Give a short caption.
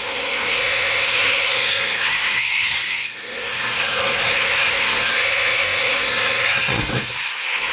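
Electric angle grinder whining as its disc cuts into a rusty steel motorcycle exhaust pipe.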